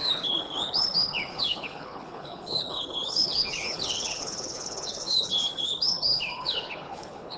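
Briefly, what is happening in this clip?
Oriental magpie-robin (kacer) singing.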